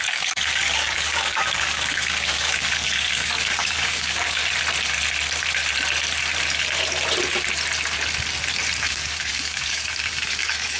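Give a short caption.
Egg-battered baguette slices topped with shrimp deep-frying in a pan of hot oil, a steady sizzle.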